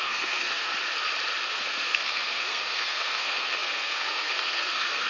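River water running over a shallow, rocky riffle: a steady rushing hiss of moving water.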